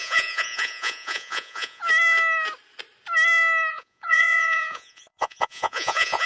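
Baby chicks peeping rapidly, broken by three long, loud meows of steady pitch, about one and a half, three and four seconds in; the chick peeping picks up again near the end.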